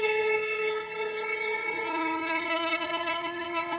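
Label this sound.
train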